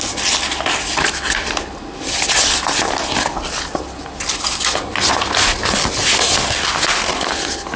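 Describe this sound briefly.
Sheets of paper board-game play money being handled: irregular rustling and crinkling, broken by sharp paper crackles and clicks.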